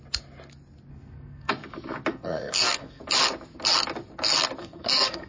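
Hand ratchet wrench cranked back and forth to loosen a bolt by hand, each return stroke giving a quick run of pawl clicks. The strokes start about one and a half seconds in and repeat roughly every half second or so.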